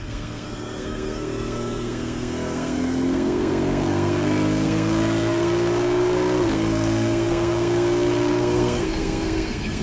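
BMW car engine accelerating: its pitch climbs steadily and grows louder, breaks briefly about six and a half seconds in, climbs again, then drops near the end.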